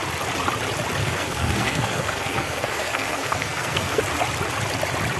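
Shallow river water running steadily over stones and through a small metal gold-prospecting sluice box set in the current.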